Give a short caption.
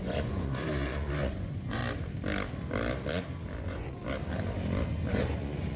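Trail dirt bike engines revving hard on a steep dirt climb, their pitch rising and falling again and again over a steady low rumble.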